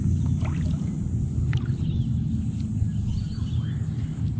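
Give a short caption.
Water sounds beside a kayak as a hooked Australian bass is played toward the landing net.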